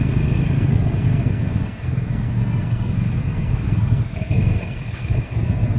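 Motorcycle riding in city traffic: a steady engine and road noise with a heavy low rumble, dipping briefly a few times.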